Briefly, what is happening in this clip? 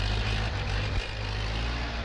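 Diesel engines of a Kubota tractor and a six-wheel dump truck running steadily under load while the tractor works to free the truck from the mud.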